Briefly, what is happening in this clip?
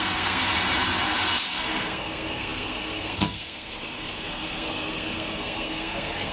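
M9 railcar toilet flushing.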